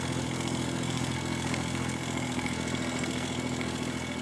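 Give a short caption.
Diesel engine of a Fenlow 4w-4wDH miniature-railway diesel-hydraulic locomotive idling steadily just after starting up.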